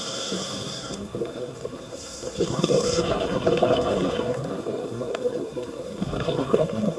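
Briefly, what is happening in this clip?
Scuba diver's regulator heard underwater: slow breathing cycles.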